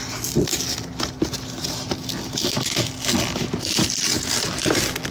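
Cardboard doll playset box being opened by hand, its tape and flaps pulled loose with irregular crackling and sharp clicks, busiest in the second half.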